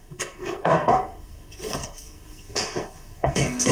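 Cookware being handled on a wooden counter: a string of separate knocks and clatters, the loudest near the end as a nonstick pan with a plate in it is set down.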